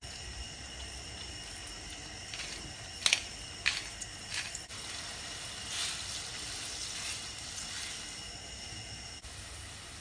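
Watery mixture in a nonstick pot stirred with a silicone spatula. A few sharp scrapes and sloshes come between about two and a half and four and a half seconds in, over a steady hiss.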